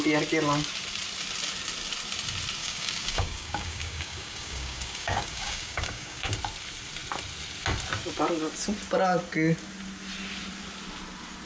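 Lotus root slices sizzling as they fry in a pan, with a wooden spatula stirring and scraping against the pan in several sharp strokes around the middle.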